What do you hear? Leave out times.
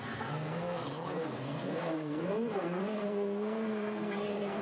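Several modified racing saloon engines of over 1800 cc revving up and down together on a dirt track, their pitches rising and falling continuously as the cars accelerate and lift through the corners.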